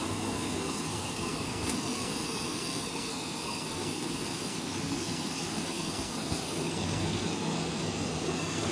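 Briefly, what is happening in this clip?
Rawhide stick forming machine running, a steady mechanical rushing noise with no distinct rhythm, extruding strands of rawhide through its die.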